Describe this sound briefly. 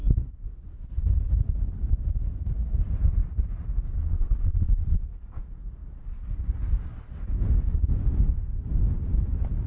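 Wind buffeting the microphone in uneven gusts, a heavy low rumble that rises and falls.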